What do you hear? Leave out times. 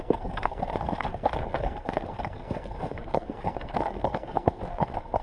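Hoofbeats of ridden horses, a grey Andalusian and the horse ahead of it, moving at a brisk pace on a dirt forest track: a fast, steady run of clops and thuds.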